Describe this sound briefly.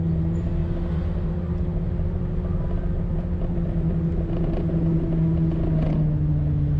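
Electric kick scooter on the move: a steady motor whine over low wind and road rumble.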